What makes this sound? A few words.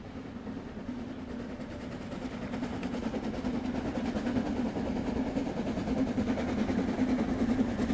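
steam train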